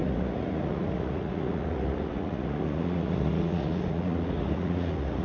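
Steady low machinery drone with a deep hum, its lower note growing a little stronger about halfway through.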